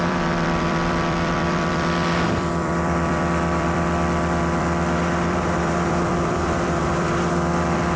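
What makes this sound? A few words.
paramotor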